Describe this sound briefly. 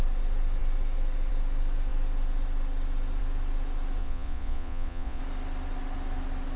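Scania G400's 400 bhp turbocharged diesel engine idling steadily.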